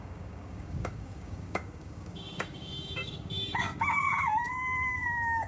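A rooster crows once, a call of nearly two seconds starting about three and a half seconds in, the loudest sound. Before it come a few sharp knocks of a cleaver chopping chicken on a wooden block.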